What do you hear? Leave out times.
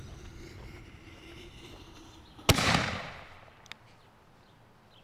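Aerial salute ball shells firing.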